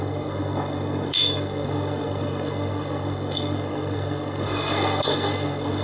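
A person tasting beer: one sharp mouth click, a lip smack, about a second in, and a soft breath near the end, over a steady low hum.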